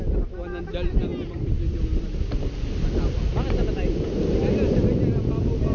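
Wind buffeting the microphone over small surf breaking and washing up the beach.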